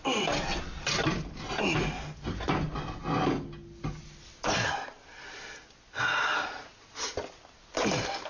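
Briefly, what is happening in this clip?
Repeated metal clunks, knocks and scrapes as a heavy Tremec TKO 600 five-speed transmission is wrestled by hand under a car and let back down, failing to seat, along with a man's straining breaths.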